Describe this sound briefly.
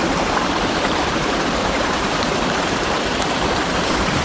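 Small stream cascading steadily over rocks, a continuous rush of running water.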